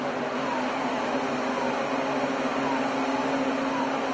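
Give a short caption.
Steady ship machinery drone: a low hum under a hiss.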